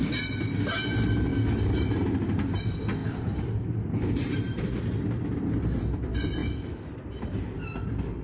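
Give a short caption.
Double-stack container cars of a freight train rolling past close by: a steady rumble of wheels on rail.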